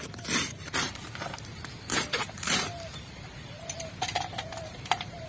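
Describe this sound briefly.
Cabbage being shredded finely against an upright boti blade.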